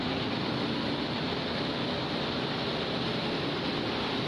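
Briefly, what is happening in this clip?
Steady din of a PP hollow sheet extrusion line running: an even rushing machine noise with a faint low hum.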